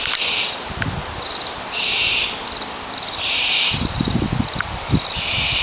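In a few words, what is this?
barn owl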